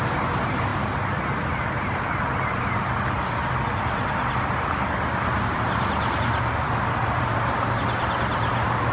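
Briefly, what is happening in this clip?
A steady hum of distant traffic.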